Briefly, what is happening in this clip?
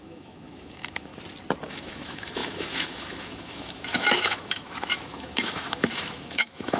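Dry grass stems and twigs rustling and crackling.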